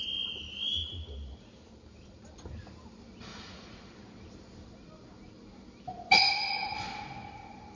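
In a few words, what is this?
steam whistle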